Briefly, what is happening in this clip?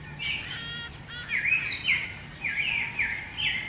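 Songbirds chirping in a dawn chorus, many short high notes. Sparse early on.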